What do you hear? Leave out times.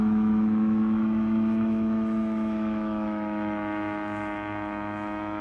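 Two-stroke DLA 64 twin-cylinder gasoline engine of an Extra 260 model aerobatic plane running in flight, a steady buzzing drone.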